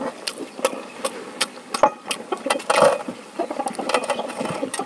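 Eating sounds by hand: fingers tapping and scraping scraps of food on a stainless steel plate, mixed with chewing. It comes as an irregular string of short clicks and taps, the loudest about two and three seconds in.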